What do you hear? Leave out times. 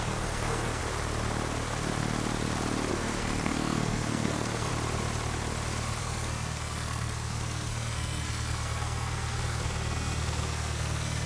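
The Lycoming O-360 four-cylinder air-cooled engine of a Grumman American AA-5B Tiger light aircraft running steadily with its propeller turning, just after being started.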